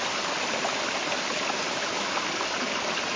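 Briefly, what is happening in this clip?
Mountain river flowing, a steady, even rush of water.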